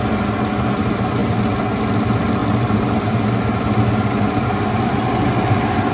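Stirling engine running steadily on its test rig, together with the electric radiator cooling fan, an even, unchanging running sound.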